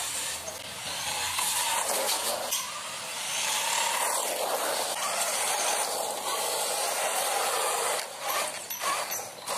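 A 1/12-scale electric RC buggy runs on wet asphalt: a steady, loud whirring hiss from its motor and gears and its tyres on the wet surface, swelling and dipping briefly several times as it slides and changes speed.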